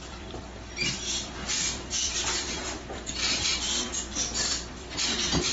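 Close-up eating sounds: a person chewing soft pasta in short, crackly bursts, with a metal fork clinking and scraping in a glass bowl.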